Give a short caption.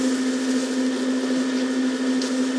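Steady mechanical hum at one constant pitch over a hiss, unbroken throughout.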